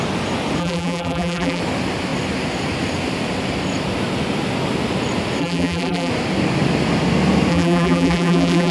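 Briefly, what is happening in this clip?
Fountain water splashing steadily, an even wash of noise.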